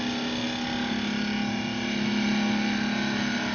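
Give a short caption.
Two-spindle CNC wood lathe running its automatic cutting program, turning two wooden blanks: a steady machine hum with a hiss over it.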